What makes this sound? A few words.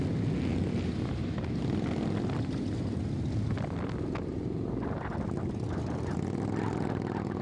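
motorcycle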